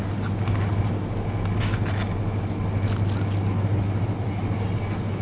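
Steady low electrical hum of a shop's open refrigerated display cabinets, with a few light clicks and rustles scattered through it.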